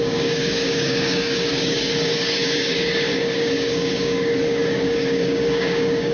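Media blast cabinet in use: the nozzle's steady hiss of glass-bead media blasting a motorcycle frame. It is heaviest in the first half, over a constant hum.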